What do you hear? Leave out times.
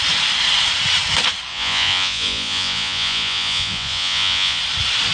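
Oxy-fuel cutting torch hissing steadily as it burns through a steel anchor-chain link.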